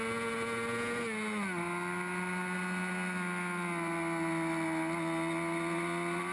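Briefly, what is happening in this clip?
Honda CBR600RR's inline-four engine at racing revs, heard from onboard with wind rush. The pitch rises and falls through the corners, and steps sharply several times at gear changes.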